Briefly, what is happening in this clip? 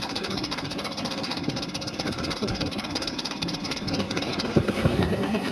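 A 1911 Stanley Steamer under way: its two-cylinder steam engine runs in a fast, even patter of beats with steam hiss and road noise.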